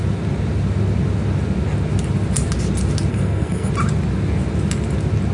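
A steady low rumble runs under faint, scattered clicks and one brief high squeak about three and a half seconds in, from week-old puppies stirring in their sleep.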